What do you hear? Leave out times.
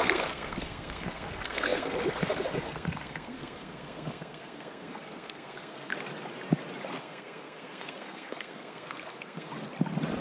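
River water flowing and rippling around the wading angler, the river running a little high and heavy.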